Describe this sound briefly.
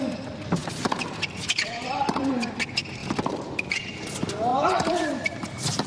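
Tennis rally on a hard court: repeated sharp pops of racket strings striking the ball and the ball bouncing.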